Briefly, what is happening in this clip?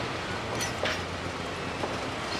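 Passenger coaches rolling slowly past on the rails: wheels clicking over rail joints.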